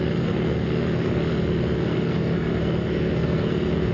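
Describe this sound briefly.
The Harvard II's Pratt & Whitney R-1340 Wasp nine-cylinder radial engine and propeller running steadily in flight, a loud droning heard from inside the open-framed cockpit with wind noise over it.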